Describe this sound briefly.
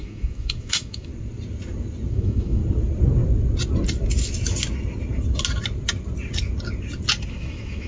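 Kershaw 2032 Esteem slipjoint pocket knife being handled, its blade snapping open and shut against the double-detent backspring: scattered sharp metallic clicks.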